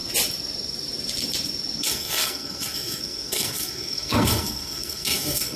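A steady, thin, high-pitched insect trill, with scattered soft clicks and knocks. The loudest is a thump about four seconds in.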